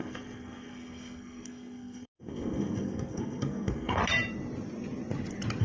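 Kitchen handling sounds on a worktable while ravioli dough is worked: a faint steady hum at first, then, after a brief break in the sound, rustling and handling with one sharp, briefly ringing clink about four seconds in.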